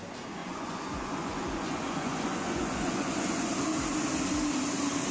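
Rubber-tyred metro train running alongside the platform. Its rumble grows louder, and a low steady hum comes in about halfway through.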